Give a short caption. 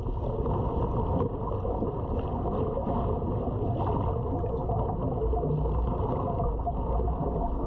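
Muffled underwater noise in a swimming pool: a steady low rumble with gurgling and bubbling, heard with the microphone underwater.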